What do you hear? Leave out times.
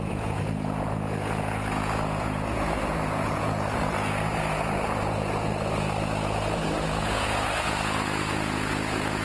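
Single-engine propeller plane's engine running steadily, its propeller turning while the plane stands on the ground.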